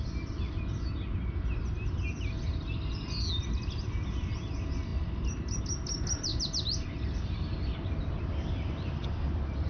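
Songbirds singing: runs of quick, high chirps and down-slurred notes, loudest near the start and again about two-thirds of the way through, over steady low background noise.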